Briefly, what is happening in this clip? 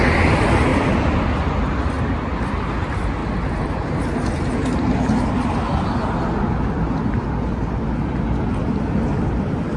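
Road traffic on a multi-lane city street.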